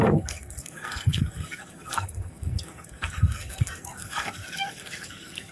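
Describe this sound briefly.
Water dripping and splashing off a wet fishing net as it is hauled by hand out of the sea over a boat's side, in short irregular splashes.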